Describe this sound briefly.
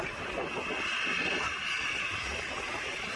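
Airliner engine noise.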